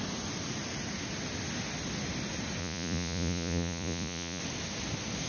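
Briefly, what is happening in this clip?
Large waterfall: white water plunging down a rocky gorge, a steady, loud, unbroken rush of water.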